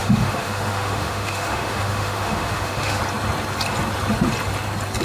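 Beko front-loading washing machine filling for a rinse: water pouring and splashing into the turning drum over a steady low hum, with a few soft thuds of wet laundry tumbling. The inflow of water cuts off at the very end.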